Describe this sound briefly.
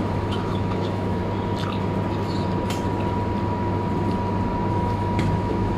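Close-miked eating sounds of a person chewing fried instant noodles with squid and prawns: soft wet mouth clicks and small chopstick taps scattered through.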